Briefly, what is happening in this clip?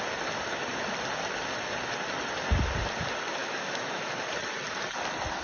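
Steaming geothermal hot spring vent: an even rushing, hissing sound of hot water and steam.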